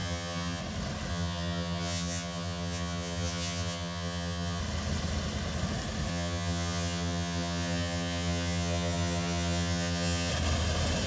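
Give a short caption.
Claas Lexion 5500 combine harvester running under load while cutting dry tic beans with its Convio 770 belt header.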